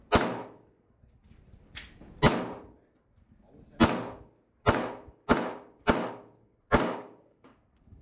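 Seven pistol shots from an Arsenal Firearms Strike One Speed. The first three are well spaced, then the last four come quicker, a little more than one a second, each trailing off in a short echo.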